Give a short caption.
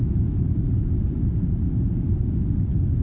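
Jet airliner cabin noise during the climb after takeoff, heard from inside the cabin: a steady, loud low rumble of the engines at climb power and the airflow.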